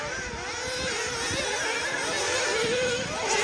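Nitro engines of RC off-road buggies racing, their high buzzing pitch rising and falling as the cars accelerate and slow through the corners.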